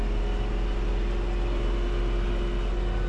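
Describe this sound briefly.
Valmet tractor's diesel engine running steadily, heard from inside the cab.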